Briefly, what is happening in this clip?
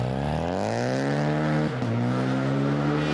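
Rally car engines at speed on a stage. First one car's engine holds a steady note as it pulls away.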